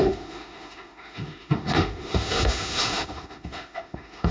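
A wooden back cover being fitted to a grandfather clock case: a knock as the panel meets the case, sharp clicks about two seconds in as the small swivel catches are turned to hold it, and another knock near the end.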